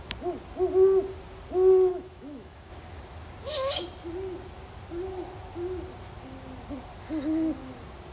Soundscapes > Nature
Owls multiple 08/04/2023
Sound of owls next door
great-horn-owls, owls, birds